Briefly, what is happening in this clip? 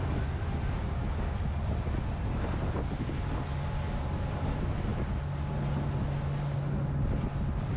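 Sea Ray bowrider's engine running steadily underway, with wind buffeting the microphone and water rushing past the hull.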